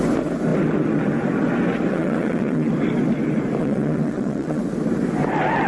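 Loud, steady rumble of a vehicle engine.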